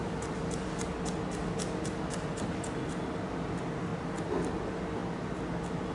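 Kitchen knife chopping garlic cloves on a plastic cutting board: light, quick taps at about four a second, then a few more spaced out later, over a steady background hum.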